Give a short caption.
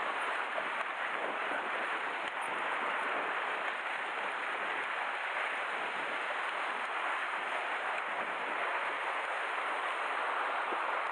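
Sea surf breaking and washing against a rocky shoreline, a steady rushing hiss.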